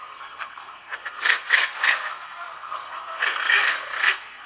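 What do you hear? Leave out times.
Macaws squawking in repeated bouts of rapid calls, with short pauses between bouts.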